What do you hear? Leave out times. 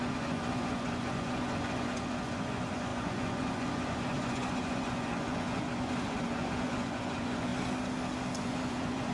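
Heavy diesel machinery running steadily: a Sumitomo HA60C asphalt paver paving, with the dump truck feeding its hopper running alongside. It makes a steady, even drone with a constant hum.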